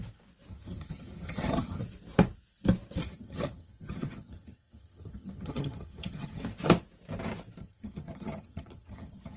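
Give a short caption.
Cardboard box being handled by hand.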